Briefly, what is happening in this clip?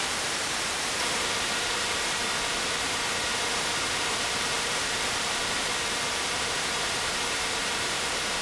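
Loud steady hiss.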